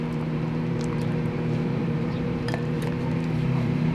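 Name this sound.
machine hum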